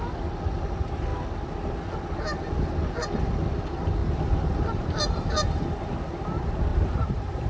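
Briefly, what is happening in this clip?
Geese honking repeatedly in short calls and quick runs, over the steady low rumble of a boat on the river.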